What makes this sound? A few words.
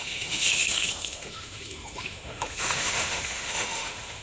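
water splashing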